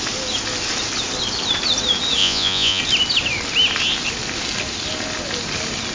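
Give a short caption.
Small songbirds chirping in short calls and trills over a steady outdoor hiss.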